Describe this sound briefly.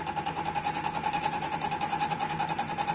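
WM210V benchtop metal lathe running slowly under power feed: a steady whine with a fast, even pulsing from the turning leadscrew and change gears, as the boring tool takes an interrupted cut in cast iron.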